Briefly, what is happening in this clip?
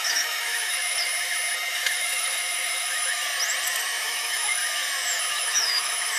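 Diode laser engraver running: the gantry's stepper motors whine as the head traces curves, the pitch sliding up and down with the head's speed, over the steady hum of the laser head's cooling fan.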